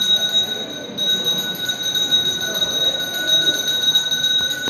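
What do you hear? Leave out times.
Temple bells ringing continuously for the deeparadhana lamp offering, a steady high-pitched ringing.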